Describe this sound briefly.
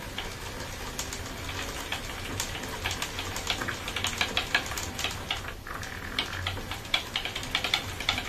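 Salvaged unipolar stepper motor running slowly under its own power, turning a timing belt with wooden pulleys and two Z-axis lead screws.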